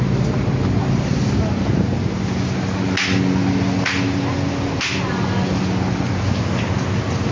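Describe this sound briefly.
City street traffic: a steady low rumble of car engines and road noise, with voices of people nearby.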